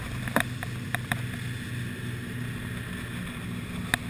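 Motorboat engine running steadily at speed, a low droning hum under rushing water and wind. A few sharp knocks cut in, three near the start and one near the end.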